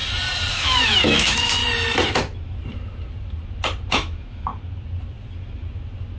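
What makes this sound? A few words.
cordless drill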